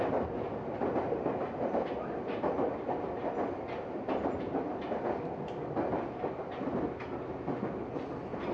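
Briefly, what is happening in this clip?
Meitetsu 6000 series electric train running, heard from inside the car: wheels clicking over rail joints under a steady hum of motors and gears.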